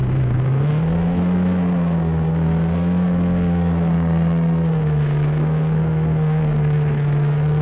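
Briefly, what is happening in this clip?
Quad bike (ATV) engine running close by under throttle while riding. The engine note holds steady for long stretches and dips and picks back up several times as the rider eases off and opens the throttle again.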